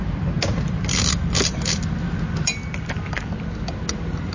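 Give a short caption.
Small hand ratchet with a screwdriver bit clicking in short runs, with light metal clinks, as a screw holding the oil-filter cover panel is loosened.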